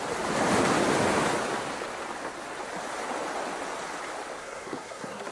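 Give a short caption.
Sea waves washing in.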